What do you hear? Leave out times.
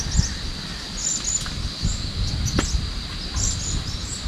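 Outdoor nature sounds.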